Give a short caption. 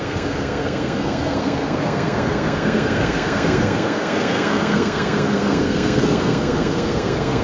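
Melbourne E-class tram departing.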